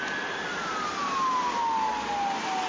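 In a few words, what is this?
police siren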